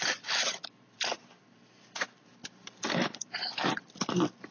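A small sealed cardboard shipping box being pried and torn open by hand: a string of short, irregular crunching and ripping sounds as the doubly glued flaps resist.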